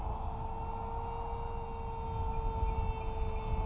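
Electric motor and propeller of a HobbyKing Sonic FX RC flying wing, running on a 3-cell battery, giving a steady whine as it flies past. Wind rumbles on the microphone underneath.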